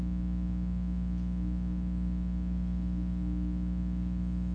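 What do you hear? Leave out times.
Steady electrical mains hum with many evenly spaced overtones, unchanging throughout.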